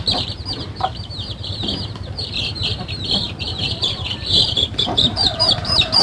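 Week-old native chicken chicks peeping: a rapid run of high peeps, each falling in pitch, growing louder near the end as one chick is caught and lifted out of the coop in a hand. A few faint knocks from the bamboo coop come through underneath.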